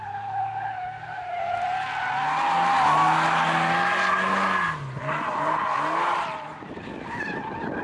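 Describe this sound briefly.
Drift cars sliding sideways through a bend, their tyres squealing in long wavering howls as the spinning rear tyres smoke. Under the squeal the engines rev up and down as the throttle is worked.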